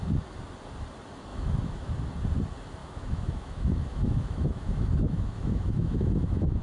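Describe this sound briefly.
Wind buffeting a camera microphone outdoors: an uneven, gusty low rumble that rises and falls.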